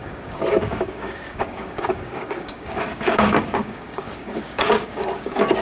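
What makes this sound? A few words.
hand handling parts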